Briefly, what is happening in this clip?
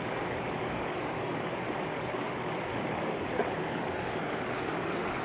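Small waterfall spilling over rocks into a pond, a steady rush and splash of water.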